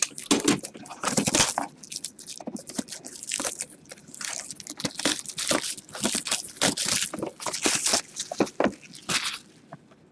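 A yellow utility knife slicing open the wrapping on a sealed trading-card box, and the box being handled as the wrapping is pulled away: a dense run of crackling, scraping and tearing that thins out about nine and a half seconds in.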